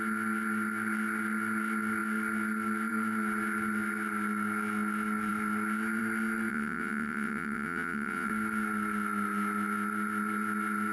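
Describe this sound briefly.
A tricopter's three electric motors and propellers spinning up from rest.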